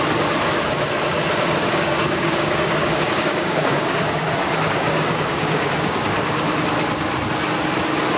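A procession of large John Deere and New Holland farm tractors driving past close by, their diesel engines running steadily with a continuous heavy rumble.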